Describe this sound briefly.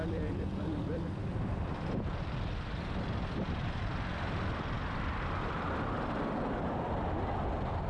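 Steady road traffic noise: car and truck engines running and tyres on the road, with a deep continuous rumble.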